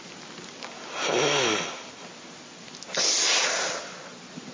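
A person snoring: a voiced, wavering in-breath about a second in, then a long hissing out-breath about three seconds in.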